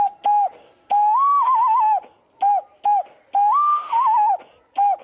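Hand whistle blown through cupped hands to imitate a bird call: two short hooting notes, then a longer note that rises and warbles. The phrase goes twice, with two more short notes near the end.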